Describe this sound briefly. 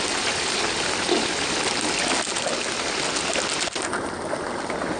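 Chicken pieces sizzling in a large pot, a steady hiss with scattered pops and crackles. It starts quieter.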